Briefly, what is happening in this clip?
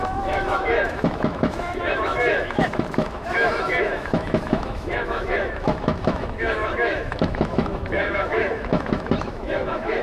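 An amateur football match heard from the sideline: players' shouts and calls across the pitch, with the sharp knocks of the ball being kicked now and then.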